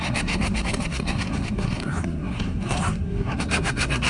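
A handheld scratcher tool scraping the coating off a paper scratch-off lottery ticket in quick, even, repeated strokes.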